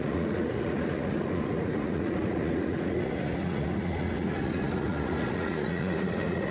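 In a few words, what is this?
freight train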